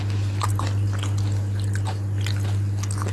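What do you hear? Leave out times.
Close-up crunchy chewing of crispy deep-fried battered food.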